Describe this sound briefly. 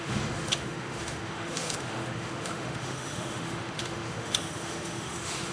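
Soft squishing of cooked rice being mixed by hand on a plate.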